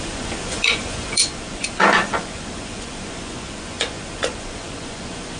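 Sharp metal clinks as the loosened upper seal housing of a Yamaha outboard lower unit is handled and lifted up the driveshaft after being pried free with screwdrivers. There are a few clinks in the first two seconds, the loudest cluster about two seconds in, then two lighter taps about four seconds in.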